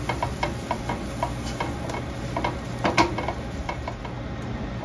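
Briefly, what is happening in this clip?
Butter melting in a hot nonstick frying pan, crackling with small irregular pops as its water boils off, while a silicone spatula spreads it around. A steady low hum runs underneath.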